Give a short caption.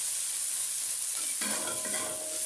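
Long beans, mustard greens and egg sizzling in hot oil in a wok while a wooden spatula stirs them.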